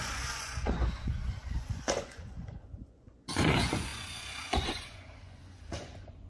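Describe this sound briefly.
Traxxas Stampede 4x4 VXL RC monster truck running across grass, its brushless electric drive whining as it speeds up. Several sharp knocks and bangs come as it hits the ramp and strikes the shed roof.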